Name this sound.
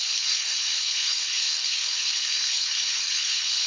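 milling machine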